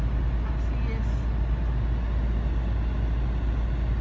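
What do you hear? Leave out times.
Road noise inside a moving car's cabin: a steady low rumble of engine and tyres on wet pavement, with faint scattered ticks.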